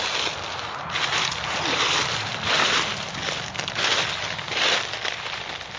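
Footsteps crunching through dry fallen leaves, about one step a second.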